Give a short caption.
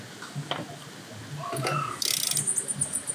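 Hand ratchet wrench clicking as a bracket bolt is loosened.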